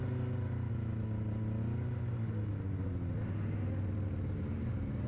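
Snowmobile engine running under way, heard from on board the sled, its pitch rising and falling a little as the throttle eases and opens.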